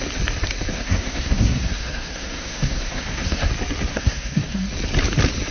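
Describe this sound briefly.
Mountain bike riding down a wet, rocky trail: tyres hissing over wet ground while the bike knocks and rattles over rocks and roots.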